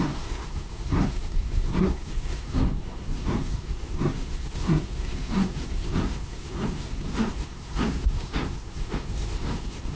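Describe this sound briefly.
Steam locomotive chuffing over a steady hiss.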